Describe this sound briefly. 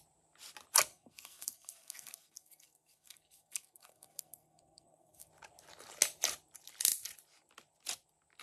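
Glossy slime mixed with clay, foam beads and glitter being pressed and kneaded by hand, giving an irregular run of wet crackles and pops.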